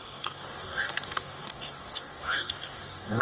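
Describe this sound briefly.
Two Canada geese honking as they come over.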